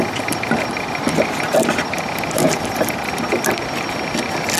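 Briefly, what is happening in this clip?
Irregular clicks and knocks from a GorillaPod's ball-jointed plastic legs being bent and wrapped around a wooden post, with hand-handling noise.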